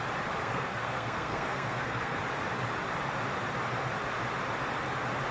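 Steady, even rushing of flowing stream water, unbroken.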